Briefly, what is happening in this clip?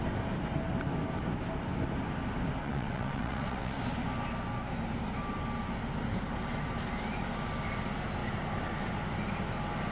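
Caterpillar 631E wheel tractor-scrapers running under load, a steady, heavy diesel engine sound as they haul and load dirt.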